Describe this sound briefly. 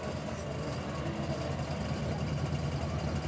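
Several small two-stroke moped engines running together, among them a Piaggio Ciao.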